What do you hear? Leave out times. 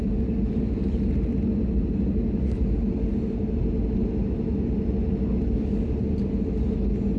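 Cabin noise inside an Airbus A320 taxiing after landing: a steady low rumble of the engines and airframe with a constant hum.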